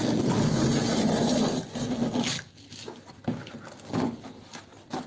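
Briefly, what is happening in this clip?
Cardboard box being opened: scissors cutting through packing tape, with scattered light clicks and taps of handling.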